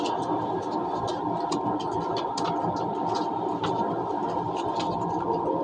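Steady running noise of an ICE high-speed train heard inside the passenger cabin, with a constant hum and scattered light clicks and scratches.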